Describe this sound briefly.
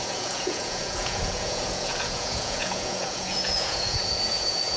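Steady high insect chirring.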